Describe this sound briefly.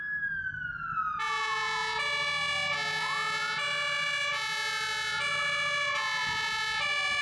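Scania P410 fire engine sounding its emergency signals.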